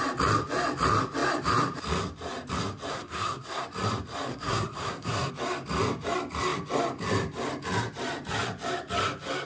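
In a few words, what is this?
hand saw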